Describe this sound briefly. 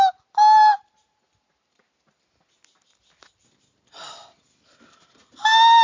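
Dogo Argentino howling on cue in a high, yodelling 'singing' voice. First come two falling calls.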